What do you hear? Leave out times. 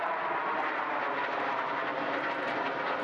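Jet engines of a formation of fighter jets, a CF-18 Hornet and two F-16s, passing overhead: a steady, loud jet roar with a slowly sweeping, swirling rush.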